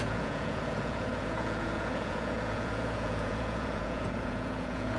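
Mini excavator's diesel engine running steadily while its bucket digs a trench through rocky soil, with a few sharp knocks.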